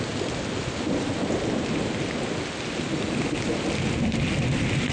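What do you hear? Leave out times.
Heavy rain falling steadily.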